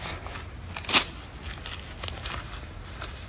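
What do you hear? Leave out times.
Rain-suit fabric rustling as the jacket is pulled on, and the hook-and-loop cuff strap being pulled and pressed down to seal the sleeve.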